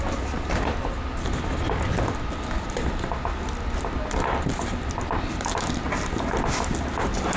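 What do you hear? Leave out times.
A shrink-wrapped cardboard headset box being handled and turned over, with irregular crinkles, taps and scrapes of plastic film and cardboard.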